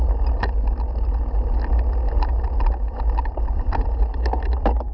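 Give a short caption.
Mountain bike ridden over a rough grass and dirt track, heard through a camera mounted on its handlebars: a steady heavy rumble of wind and vibration, broken by frequent knocks and rattles as the bike jolts over bumps.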